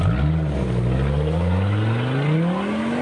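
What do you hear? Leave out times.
Off-road competition buggy's engine revving hard under load, its pitch swinging up and down again and again as the tyres spin and claw through mud.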